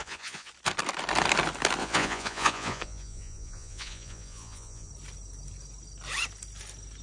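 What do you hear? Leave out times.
Zipper of a collapsible mesh shrimp trap being pulled open and shut in several separate runs, with the netting rustling as it is handled.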